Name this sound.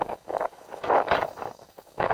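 spray bottle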